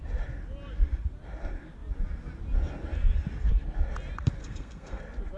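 Buffeting rumble of wind and body movement on a body-worn camera while its wearer runs on an artificial football pitch, with running footfalls and faint distant shouts of other players. A couple of sharp knocks come about four seconds in.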